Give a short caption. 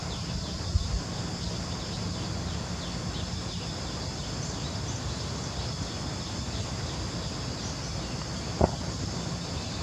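Steady high-pitched chorus of insects, with two brief clicks.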